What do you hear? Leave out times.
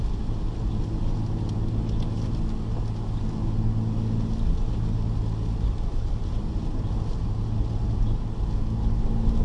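Nissan 300ZX's V6 engine heard from inside the cabin while driving, humming steadily.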